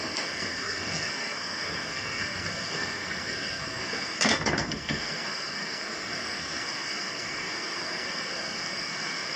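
Steady hissing background noise, with a sudden brief clatter of several sharp knocks about halfway through.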